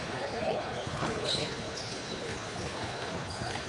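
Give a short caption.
Basketball bouncing on a hardwood gym floor, under steady, unintelligible chatter of voices in a large, echoing hall.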